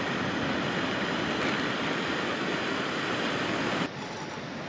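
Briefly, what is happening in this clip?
Surf washing onto a rocky shore: a steady rush of waves that shifts abruptly in level a few times.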